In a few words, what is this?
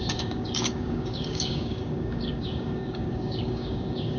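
birds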